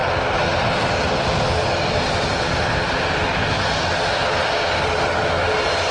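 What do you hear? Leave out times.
Twin turboprop engines of an ATR 72 airliner running, a loud, steady propeller drone with no marked rise or fall.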